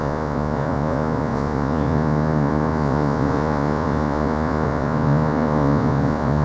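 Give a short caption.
Refrigerated box delivery van running as it moves slowly across a loading yard.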